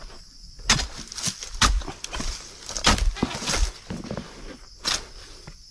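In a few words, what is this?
palm fronds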